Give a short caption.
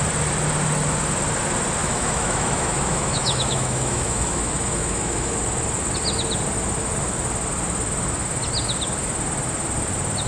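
Steady high-pitched drone of insects in summer vegetation.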